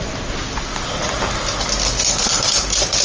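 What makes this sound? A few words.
dog claws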